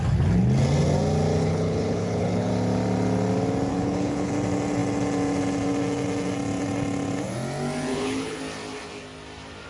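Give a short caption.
Turbocharged New Edge Mustang GT's 4.6-litre two-valve V8 launching at full throttle down the drag strip, its revs climbing and dropping back at each upshift as it pulls away and fades.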